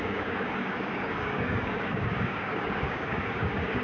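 Steady background noise, an even hiss with a faint low hum and some irregular low rumble, between spoken lines.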